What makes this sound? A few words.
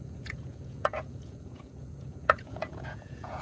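utensil clinks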